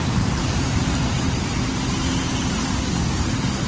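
Steady outdoor background noise: an even low rumble with a soft hiss and no distinct events.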